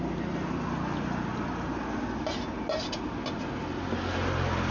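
Ladle stirring a thickening gravy in a cooking pot, with a few sharp clinks against the pot about halfway through, over a steady low hum. Flour slurry is being stirred into the boiling gravy to thicken it without lumps.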